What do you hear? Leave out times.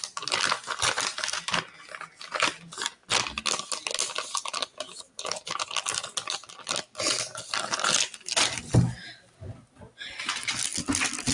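Plastic bait package crinkling and rustling in irregular bursts as it is handled and torn open.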